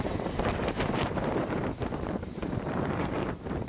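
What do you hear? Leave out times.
Strong wind buffeting the camera's microphone, a loud low rumble that rises and falls unevenly with the gusts.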